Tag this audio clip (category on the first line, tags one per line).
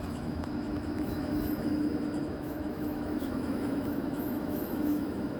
Sound effects > Vehicles
city-center
tram
transport